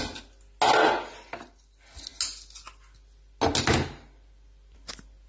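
Hard plastic knocks and clunks as a NutriBullet blender's cup and blade base are handled and set onto the motor base, about six separate knocks with the loudest about half a second in; the motor is not running.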